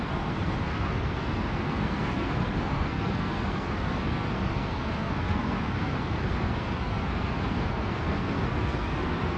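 Steady rush of a fast-flowing river, with a low wind rumble on the microphone.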